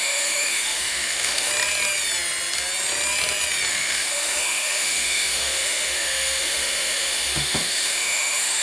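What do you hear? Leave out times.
Electric hand mixer.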